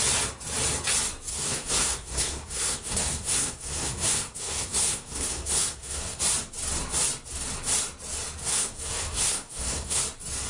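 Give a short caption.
One-man crosscut saw, freshly sharpened and set, cutting through a clamped log of dry mulberry.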